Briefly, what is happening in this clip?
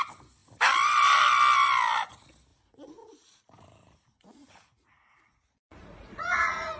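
A pug screaming during a nail trim: two long, loud, high-pitched screams.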